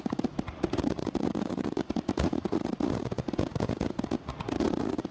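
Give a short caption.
Fireworks display.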